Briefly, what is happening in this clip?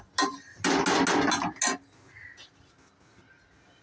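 Metal spoon scraping and knocking against a metal pot while stirring dry flour and sattu being roasted on the stove, with a run of quick scrapes and clicks.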